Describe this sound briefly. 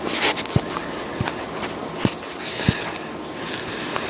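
Pokémon trading cards being handled and shuffled in the hand over a table: soft rustling with a handful of light taps and knocks.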